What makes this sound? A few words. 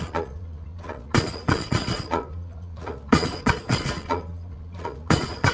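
pile driver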